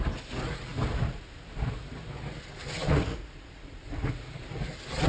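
Kinetic K2M dynamic-soaring model glider passing at very high speed, giving two sharp, brief whooshes, one about two and a half seconds in and one near the end. Between the passes, gusty wind rumbles on the microphone.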